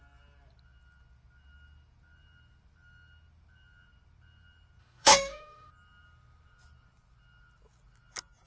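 A single sharp shot from an Evanix Rainstorm SL .22 air rifle, unregulated, about five seconds in, with a brief ringing after it. About three seconds later come a few quick sharp clicks of handling.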